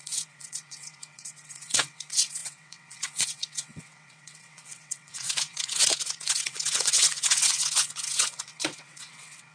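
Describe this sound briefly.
Hands handling a coil of new electrical cable and its plug: scattered clicks and knocks.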